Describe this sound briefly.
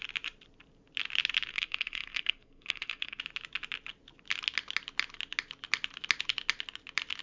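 Typing on a Copium60 60% mechanical keyboard with lubed Popu switches, a half polypropylene plate and o-ring mount, and GMK keycaps. The typing is fast and continuous.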